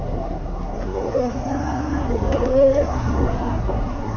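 City bus drivetrain whine rising in pitch as the bus gathers speed, then falling away about three seconds in, over a steady low engine rumble.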